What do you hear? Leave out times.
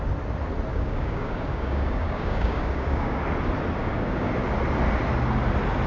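City road traffic.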